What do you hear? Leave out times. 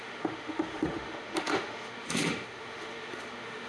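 A few sharp clicks and taps of metal.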